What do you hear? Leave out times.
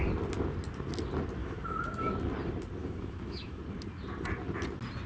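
Small wood fire crackling in a Bushbox XL folding wood-burning stove, with many short snaps and clicks.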